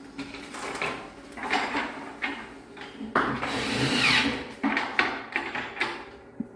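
Kitchen cabinet assembly work: irregular knocks and clatter of wooden cabinet parts and hand tools, with a short rising whine about halfway through.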